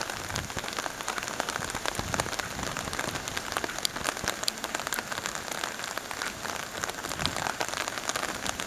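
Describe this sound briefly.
Steady rain.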